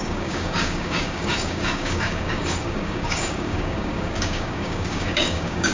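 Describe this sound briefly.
Close-up eating sounds: wet chewing and lip-smacking with light clicks of a fork on a plate, in a string of short, irregular smacks.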